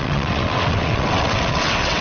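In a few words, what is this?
jet airliner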